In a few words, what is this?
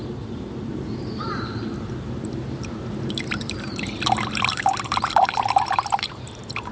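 water pouring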